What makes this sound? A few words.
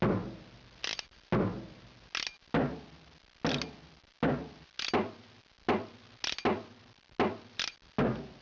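knocking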